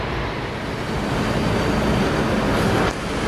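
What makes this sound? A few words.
bus engine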